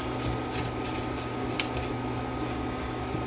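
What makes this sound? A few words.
handling noise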